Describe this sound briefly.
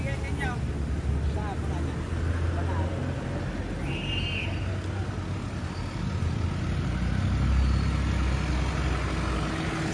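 Street traffic: motor vehicle engines running and passing as a constant low rumble, with people's voices in the background.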